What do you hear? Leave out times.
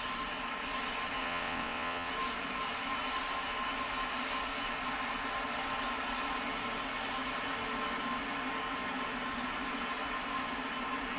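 Steady hissing test noise from a sound source inside an open, sound-deadened steel bucket, with a few steady tones beneath it, giving a control reading of about 88 dB on a sound level meter.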